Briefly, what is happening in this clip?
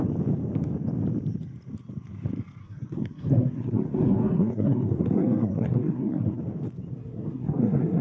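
Wind buffeting the microphone in a loud, swelling rumble, with irregular crunching clicks on top.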